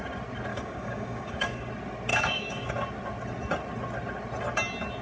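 Metal tongs turning hookah coal cubes in a coal burner: a few scattered light clicks and taps, two of them leaving a short metallic ring, over a low steady hum.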